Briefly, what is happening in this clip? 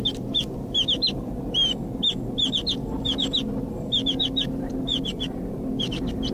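Aseel chicks peeping.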